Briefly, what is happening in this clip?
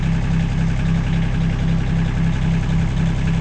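Bobcat X320 mini excavator's diesel engine idling steadily, with an even low throb.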